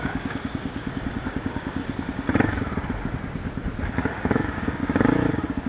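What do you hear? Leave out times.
Motorcycle engine running while riding.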